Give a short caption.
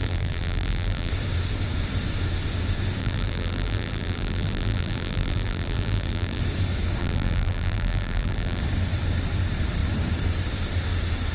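Suzuki Bandit's four-cylinder engine running steadily while cruising at speed, mixed with a steady rush of wind and road noise on the bike-mounted camera.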